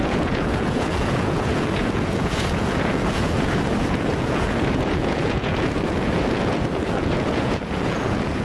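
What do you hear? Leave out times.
Wind buffeting the microphone: a loud, steady rumbling noise.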